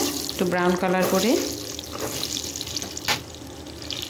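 Hot oil sizzling in a pan as whole boiled eggs are put in to fry, a steady hiss with one sharp click about three seconds in.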